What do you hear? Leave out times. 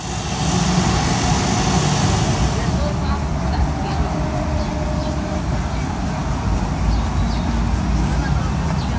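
Steady outdoor background noise with a hum of distant traffic and faint voices.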